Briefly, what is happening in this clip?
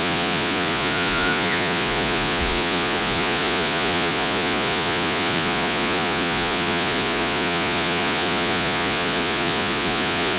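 Waterfall rushing, a loud, steady, unbroken hiss of falling water.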